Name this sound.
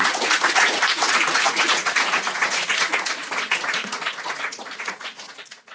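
applause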